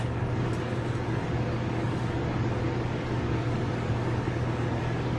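Steady low mechanical hum of kitchen machinery, with one sharp knock just after the start and a few faint ticks about half a second in.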